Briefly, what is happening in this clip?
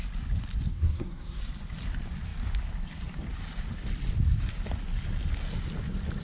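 Campfire of lighter-fluid-soaked split logs and dry grass catching and burning.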